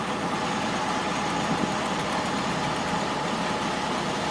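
Motorboat engine running steadily, an even drone with no change in speed.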